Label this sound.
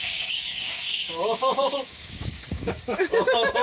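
hiss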